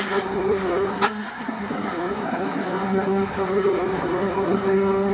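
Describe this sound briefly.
Hand-held immersion blender running in a steel pot, puréeing cooked beetroot: a steady motor hum that holds an even pitch.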